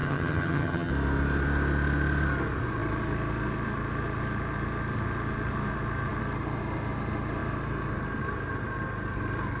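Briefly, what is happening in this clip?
Motorcycle engine running under way.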